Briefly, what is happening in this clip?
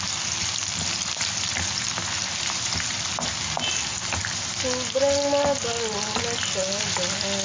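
Sliced garlic and onion frying in hot oil in a black skillet: a steady sizzle dotted with small crackles, with a wooden spoon stirring through it now and then.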